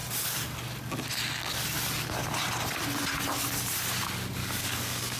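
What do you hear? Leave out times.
Page of a paperback picture book being turned by hand.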